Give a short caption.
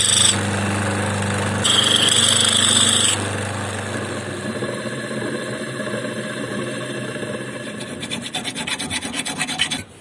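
Small electric bench grinder running in two stretches.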